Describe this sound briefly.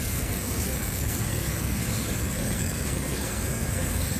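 Outdoor street ambience.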